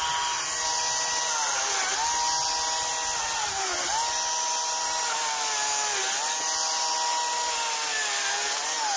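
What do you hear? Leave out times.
Parkside PKSA 40-Li A1 twin-battery cordless chainsaw running continuously and cutting thin branches.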